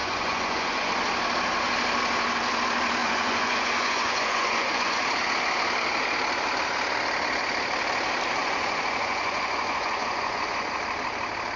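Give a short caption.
A fire truck working.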